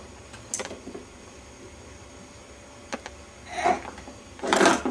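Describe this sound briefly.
Scattered clicks and knocks of plastic toys being handled on a baby's exersaucer tray.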